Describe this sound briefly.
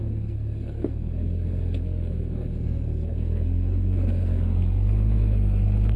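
Lifted pickup truck's engine running low and slow as it crawls over rock.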